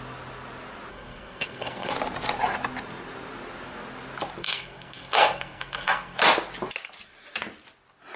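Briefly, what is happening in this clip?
Sharp clicks and snaps with some plastic rustling as small items and their packaging are handled and set down on a desk.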